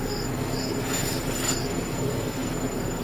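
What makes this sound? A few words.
car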